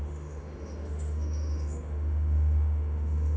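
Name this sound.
birds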